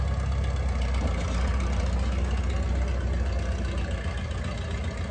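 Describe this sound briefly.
International Harvester crawler dozer's diesel engine running loudly as the machine is driven off.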